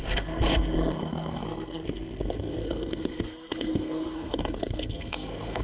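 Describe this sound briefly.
Hexbug vibrating robot toy scuttling across the floor of a cardboard box: its tiny vibration motor gives a steady buzzing hum, with irregular ticks and taps as it bumps and skitters on the cardboard.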